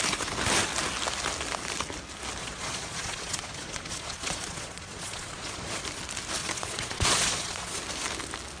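Dry fallen leaves on the forest floor rustling and crinkling as a hand brushes through them and pulls up plants, with one sharp crack about six and a half seconds in.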